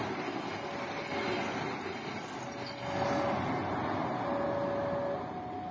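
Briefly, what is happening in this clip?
Level-crossing warning alarm repeating its two-note chime while an express passenger train passes.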